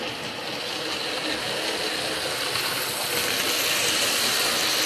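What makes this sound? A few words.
model train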